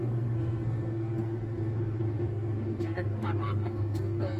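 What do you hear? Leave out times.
A car's engine and road noise heard from inside the moving cabin, a steady low drone.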